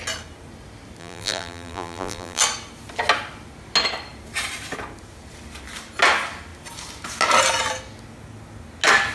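Steel ladle clinking and knocking against a metal pan and small glass bowls while thick soup is ladled out: a series of separate sharp clinks, one of them a longer scrape about three-quarters in.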